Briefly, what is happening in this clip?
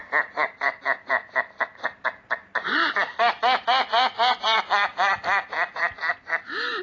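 A person's long, maniacal laughter.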